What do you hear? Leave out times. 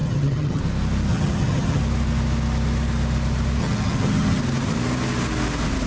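Nissan 300ZX (Z32) VG30DE V6 engine idling steadily after an injector swap meant to cure a misfire.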